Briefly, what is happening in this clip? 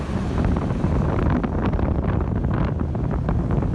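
Wind buffeting the microphone of a moving motorcycle at road speed: a loud, steady, low rumble, with the bike's running noise mixed in.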